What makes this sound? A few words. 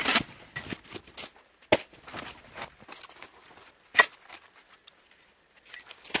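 hand saw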